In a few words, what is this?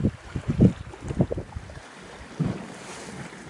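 wind and waves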